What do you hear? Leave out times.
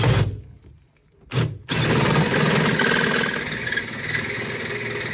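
Cordless drill boring into a hollow metal roll-cage tube. It runs in three spells.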